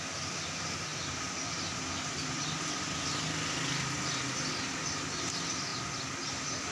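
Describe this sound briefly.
Steady mechanical rumble and hiss with a constant hum, like a running motor or fan.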